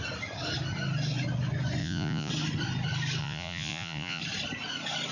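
Small diesel engine running steadily, belt-driving a tube-well centrifugal water pump, with a low, even hum that swells a little about half a second in and eases near the end. A high, pulsing squeal sounds over it throughout.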